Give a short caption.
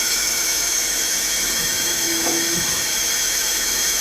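Manurhin KMX 326 Swiss-type CNC lathe running: a steady high-pitched whine over hiss.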